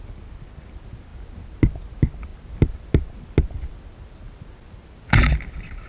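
Band-powered speargun fired underwater: one sharp, loud crack about five seconds in, with a short fading tail as the spear and shooting line run out. Before it, five sharp clicks come in quick succession.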